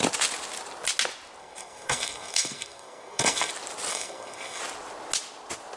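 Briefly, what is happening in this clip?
Dry dead sticks snapped by hand into kindling.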